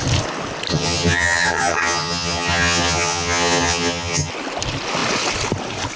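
Shallow seawater sloshing and splashing with irregular low thumps, and a short wavering call about a second in.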